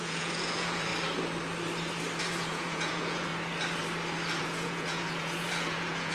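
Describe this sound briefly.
Construction site noise: a steady machine hum under a general din, with scattered knocks and hammer-like bangs.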